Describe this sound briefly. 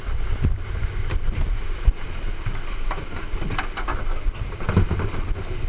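Whitewater rapids rushing close to the microphone, with a heavy low rumble of water and wind buffeting on the mic.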